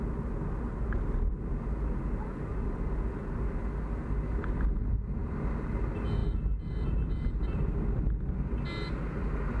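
Car driving along a road, heard from inside the cabin: a steady, loud low rumble of engine and tyre noise.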